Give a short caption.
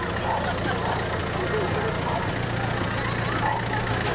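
Pickup truck engine running steadily at low revs as the truck creeps past, a low hum under the chatter of a roadside crowd.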